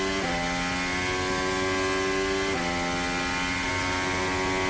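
Onboard engine note of a Williams Formula 1 car's V6 turbo-hybrid engine, accelerating hard under full throttle and climbing gradually in pitch, broken by two gear changes, about half a second in and near three seconds.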